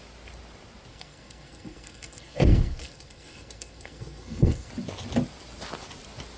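A loud single thump about two and a half seconds in, then a softer knock about two seconds later followed by a few light scuffing sounds.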